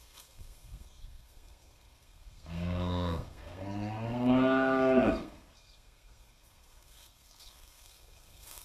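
Cow mooing twice: a short low moo about two and a half seconds in, then straight after it a longer, louder moo that rises slightly in pitch.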